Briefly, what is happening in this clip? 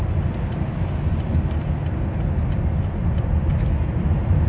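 Steady low rumble of a car's road and engine noise heard from inside the cabin while driving on a wet highway at about 70 km/h, with some tyre hiss over it.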